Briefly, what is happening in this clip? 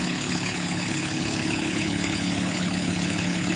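Truck-mounted water well drilling rig running steadily while drilling: diesel engine and air compressor running, with a steady hiss of air blowing dust out of the borehole.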